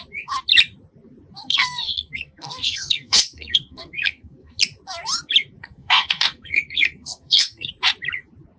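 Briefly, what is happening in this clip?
A budgerigar chirping and whistling without pause: a rapid run of short chirps and whistles mixed with sharp clicks.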